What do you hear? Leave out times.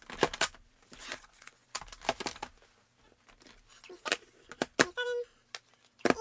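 Eyeshadow palettes being picked up, shuffled and set down on a tabletop: a string of sharp clacks and taps of hard plastic and cardboard cases.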